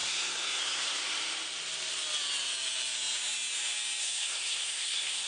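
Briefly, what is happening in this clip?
DeWalt angle grinder with a flap disc running continuously as it grinds and shapes birch wood. Its motor whine rises and falls in pitch as the disc is pressed into the wood and eased off.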